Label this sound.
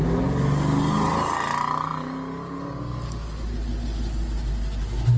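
truck engine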